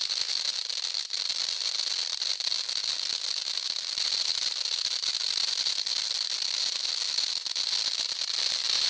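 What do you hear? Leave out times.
World of Wonders ground fountain firework spraying sparks, a loud steady high hiss with crackle.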